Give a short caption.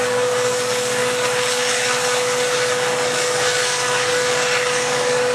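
Diesel passenger locomotives running.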